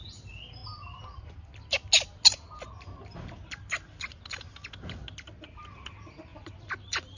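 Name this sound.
monkey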